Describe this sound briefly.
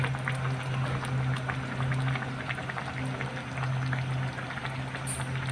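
Prawn and taro-stolon curry boiling in a pan on a gas stove: a thick, bubbling, popping crackle over a steady low hum.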